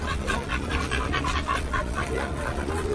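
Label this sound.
dog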